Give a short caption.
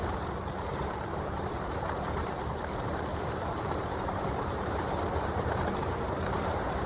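A steady rushing noise with a low hum underneath.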